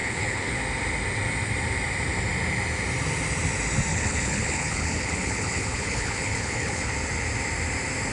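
TIG welding arc on stainless steel pipe, a steady hiss, while the cap pass is laid at about 60 amps.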